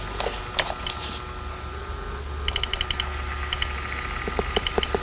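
OO gauge 08 shunter model locomotive moving slowly along the track, a faint low hum with scattered light clicks, several close together near the end.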